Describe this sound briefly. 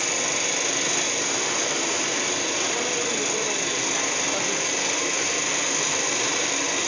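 Puffed rice (muri) making machine running steadily: a loud, constant mechanical rushing noise with a faint whine in it, while puffed rice pours from its outlet.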